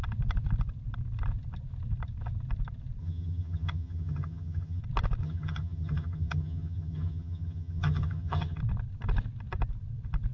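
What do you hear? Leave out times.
Vehicle engine and drivetrain rumbling steadily while driving a rough dirt road, with frequent knocks and rattles as it jolts over bumps.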